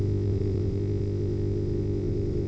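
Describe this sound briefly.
A 2013 Ford Focus ST's 2.0-litre turbocharged four-cylinder idles steadily through a 2.5-inch Magnaflow exhaust, heard at the tailpipes, about a minute after a cold start.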